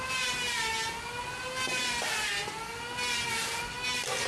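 A steady droning tone that wavers slowly up and down in pitch, with a couple of light knocks and one sharp clank about four seconds in.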